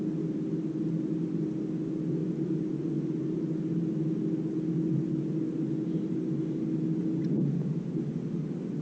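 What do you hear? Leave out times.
Steady low hum of a bass boat's electric trolling motor.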